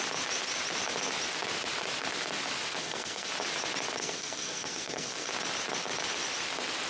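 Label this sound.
rain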